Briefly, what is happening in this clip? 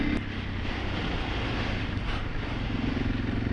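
Dirt bike engine running while ridden, heard from on board, its revs rising and falling with throttle and gear changes.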